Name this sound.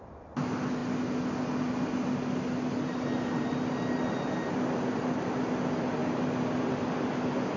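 jet engine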